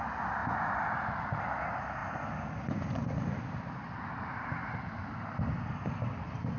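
Distant aerial firework shells going off: several booms, the sharpest about three seconds in and a scatter more in the second half, over a steady hiss.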